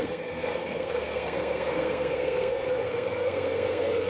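Electric countertop blender switched on and running at a steady speed, its motor giving a loud, even whine as it purées onions, garlic, peppers and oil into a seasoning paste.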